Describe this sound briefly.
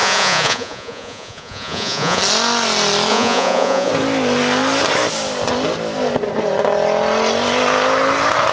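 Rally cars at full throttle.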